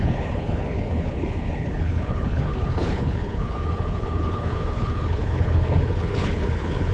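Concord concrete boom pump truck running and pumping concrete: a steady mechanical drone from the diesel engine and hydraulics, with a sharp clack about every three and a half seconds as the pump changes stroke.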